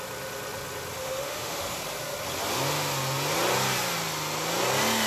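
Toyota 1MZ-FE 3.0 V6 engine running on flushing oil, idling at first, then revved up and down a few times from about three seconds in.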